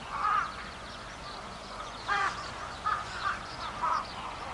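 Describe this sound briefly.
Jungle crows calling: many short caws, coming in quick runs separated by brief pauses.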